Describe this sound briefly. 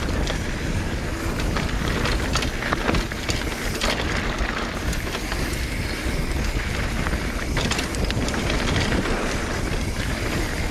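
Mountain bike descending dirt singletrack at speed: wind buffeting the camera microphone over the rumble of the tyres, with frequent short clicks and rattles from the bike as it rolls over bumps.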